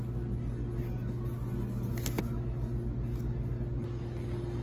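Steady low electrical hum of an ice cream shop's refrigerated display freezers, with a single sharp click about two seconds in.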